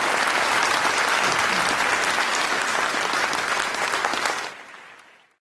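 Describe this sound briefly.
Audience applauding steadily.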